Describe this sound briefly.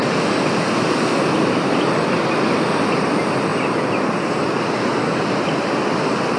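Sea surf: waves breaking and washing ashore in a steady, unbroken rush.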